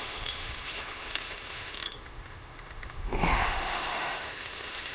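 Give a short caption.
Fishing reel being cranked, its mechanism clicking, as a hooked fish is reeled in, with two short bursts of hiss.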